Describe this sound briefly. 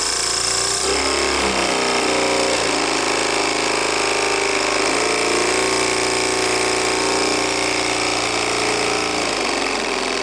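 A Bowman-Bryant BM valveless model steam engine, about 1948, racing at high speed on full steam with a fast, even mechanical buzz over a steam hiss.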